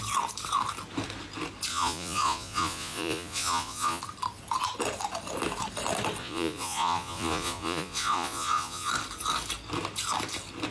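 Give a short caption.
A person biting and chewing hard ice cubes.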